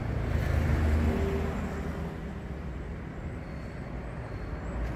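Rumble of road traffic, swelling about a second in as a vehicle passes, then settling to a steady background noise.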